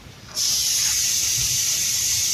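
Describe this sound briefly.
Compressed air hissing at a car tyre's valve stem from an air hose chuck.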